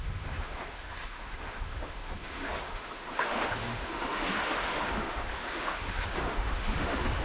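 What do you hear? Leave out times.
Water splashing and lapping, with wind rumbling on the microphone.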